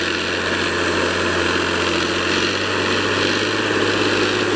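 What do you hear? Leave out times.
Massey Ferguson 6480 tractor's six-cylinder diesel running steadily under load while pulling a subsoiler through dry ground.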